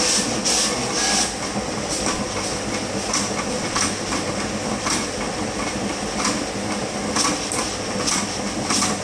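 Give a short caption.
Wide-format plotter running, its carriage working across a sheet of printed stickers.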